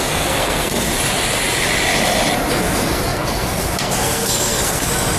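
Factory noise on an engine assembly line: a steady hiss of machinery, with two sharp clicks about half a second apart a little past the middle.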